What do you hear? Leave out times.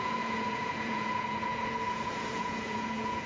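Freight train passing close by. First its electric locomotives go past with a steady high whine that sinks slightly in pitch.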